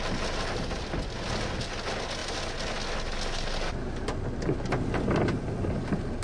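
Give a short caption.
Heavy rain pelting a car's windshield and roof.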